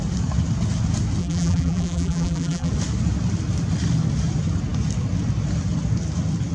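Wind buffeting the microphone: a steady low rumble with hiss, and a few faint ticks.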